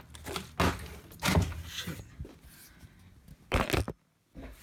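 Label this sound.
water bottle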